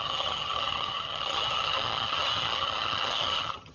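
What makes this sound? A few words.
hand-cranked generator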